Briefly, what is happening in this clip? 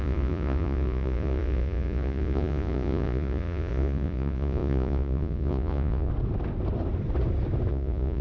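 Steady low rumble of wind buffeting a bicycle-mounted GoPro's microphone while riding, with car traffic passing alongside.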